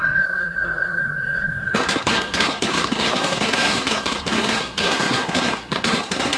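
A whistle sounds one steady blast of about two seconds. Then a firing line of .38 caliber revolvers opens fire together: many overlapping shots in quick succession.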